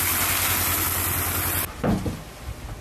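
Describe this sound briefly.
An engine idling with a steady, low, evenly pulsing hum.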